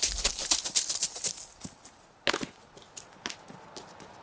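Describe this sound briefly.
Footsteps crunching on dry leaves.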